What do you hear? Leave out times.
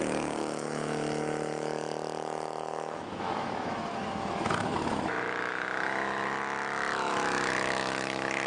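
1960s road-racing motorcycle engines revving as machines pass through a corner one after another, the pitch dropping as riders shut off and rising again as they accelerate away. The sound breaks off and changes abruptly a few times.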